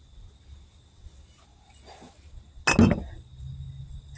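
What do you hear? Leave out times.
Glass pint canning jars clinking as they are handled and scooped full of cut sweet corn kernels.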